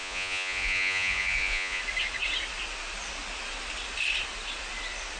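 Pileated woodpecker calling a rapid run of loud notes lasting about a second and a half, the male's arrival call as the feeder birds scatter, followed by a couple of short, sharp calls near the end, over steady outdoor background hiss.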